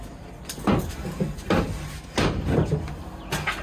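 A series of sharp knocks and thumps: three loud ones under a second apart, then several lighter taps near the end, the sound of things being handled and set down on a wooden verandah while a pine board is set up for cutting.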